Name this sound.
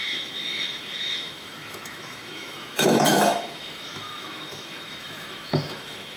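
knife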